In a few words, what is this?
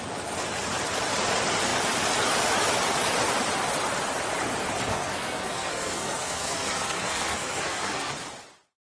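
rushing noise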